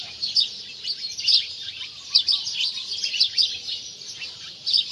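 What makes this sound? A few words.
birds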